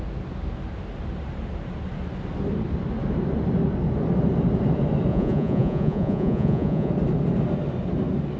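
A train passing by: its rumble builds about two seconds in, is loudest for several seconds, then fades near the end.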